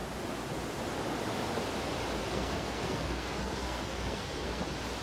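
Steady rush of the Seven Sisters waterfall, water falling down the fjord cliff and splashing below, heard as an even, unbroken noise.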